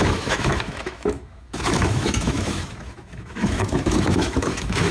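Cardboard box rustling, crinkling and scraping as it is handled and a chainsaw is pulled out of it, in three bouts with short pauses between.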